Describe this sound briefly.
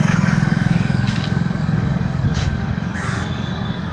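Roadside outdoor ambience: a steady low rumble of traffic.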